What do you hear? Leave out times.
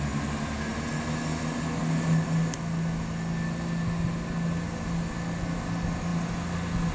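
Diesel multiple unit in London Midland livery, of the class 170 or 172 Turbostar family, moving along the platform with its underfloor diesel engines running in a steady drone.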